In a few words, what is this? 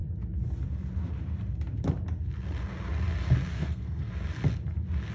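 cornstarch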